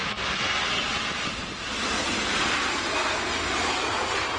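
Airbus A340-300's four CFM56 turbofan engines at takeoff thrust as the airliner rolls down the runway: a loud, steady jet engine noise with a hiss across the whole range.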